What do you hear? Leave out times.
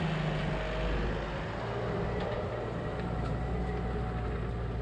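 McCormick MC130 tractor's diesel engine running steadily under load while pulling a disc harrow through dry soil.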